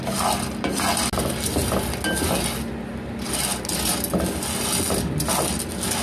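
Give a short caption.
Coffee beans being dry-roasted in a skillet and stirred with a wooden spoon, the beans scraping and shifting against the pan in repeated strokes.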